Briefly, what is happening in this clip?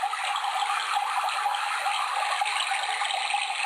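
Recorded nature sounds played through a small clock speaker, with no deep bass, switched track to track from the buttons.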